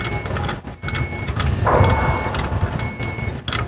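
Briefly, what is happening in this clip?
Metal clicks and taps of a combination wrench on the hydraulic line fitting of a truck's clutch cylinder as the fitting is worked by hand.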